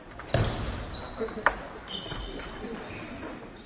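Table tennis ball being struck during play: two sharp clicks about a second apart, the second the loudest, echoing in a large hall over background chatter.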